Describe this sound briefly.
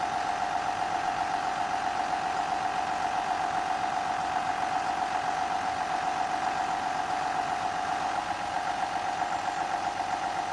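Tractor diesel engine running steadily with a constant droning tone, while it powers the hydraulics of a high-tip grain hopper raised to unload grain sideways.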